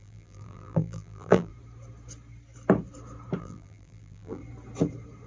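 About half a dozen small, sharp clicks and knocks from a dried carved gourd being handled and turned in the hand, over a faint steady low hum.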